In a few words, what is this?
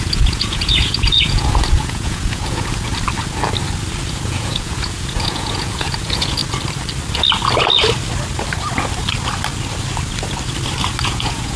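ambience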